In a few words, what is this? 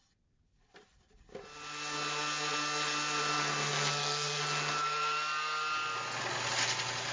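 power tools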